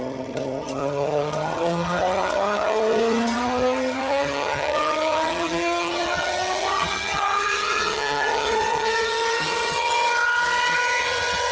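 Suzuki sport bike engine on a chassis dyno, held briefly at a steady speed and then revved in one long dyno pull, its pitch climbing smoothly for about eleven seconds before the throttle shuts near the end and the revs drop away.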